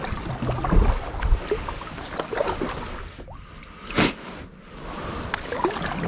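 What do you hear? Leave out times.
Kayak paddle strokes in river water: irregular dips, swishes and drips, with small knocks.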